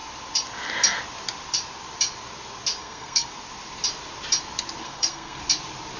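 Acrylic paint dripping off the edges of the poured board onto a plastic drop sheet: faint, sharp, irregular ticks, about two a second, over a faint steady tone.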